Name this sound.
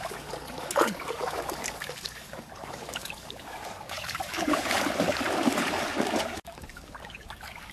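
water splashing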